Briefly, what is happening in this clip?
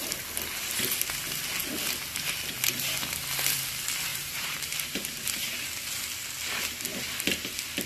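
Fried rice sizzling steadily in oil in a hot pan while a spatula stirs and turns it, with frequent scrapes and knocks of the spatula against the pan.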